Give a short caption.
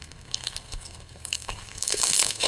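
Hand-played slime with crunchy toppings being squished, stretched and folded, giving sharp crunching crackles and pops in clusters.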